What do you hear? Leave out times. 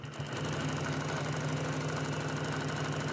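Typical GC20606-1HL18 industrial high-lift compound-feed walking foot sewing machine stitching through a thick folded denim jeans hem. It sews in short stop-start runs.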